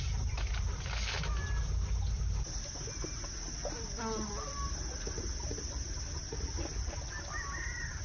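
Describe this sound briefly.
Farmyard ambience: chickens clucking now and then over a steady high whine.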